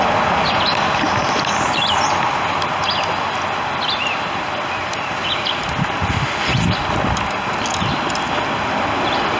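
Steady wind rushing through riverside trees, with small birds chirping on and off and a few light knocks. The wind buffets the microphone in a low rumble about six and a half seconds in.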